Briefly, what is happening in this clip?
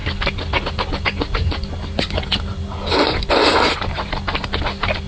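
Close-miked eating sounds: wet chewing and lip smacking on wide glass noodles from a spicy hot-pot broth, with a few louder slurps as noodles are drawn in. A steady low hum runs underneath.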